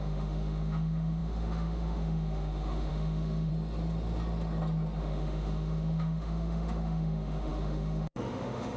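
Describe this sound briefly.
Engine of heavy driveway equipment running steadily with a deep hum.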